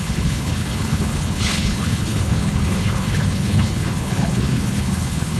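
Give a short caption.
Steady low hum and even splashing hiss from pond aerators spraying water.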